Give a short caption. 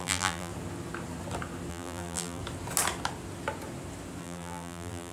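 German Shepherd puppy chewing an empty plastic soda bottle.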